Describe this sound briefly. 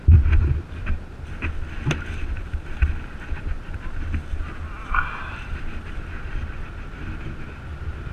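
Yamaha ATV engine running steadily at low speed.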